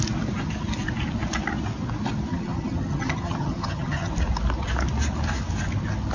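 Rabbits, a tortoise and an iguana eating raw carrot, apple and kale pieces from one platter: many small, irregular crunches and bites.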